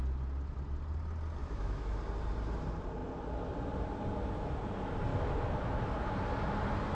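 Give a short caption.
Steady road noise of a car being driven: engine and tyre noise with a faint engine note that shifts in pitch.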